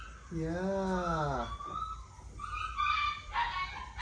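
F1B mini Aussiedoodle puppy whining: a few thin, high whimpers in the last second and a half.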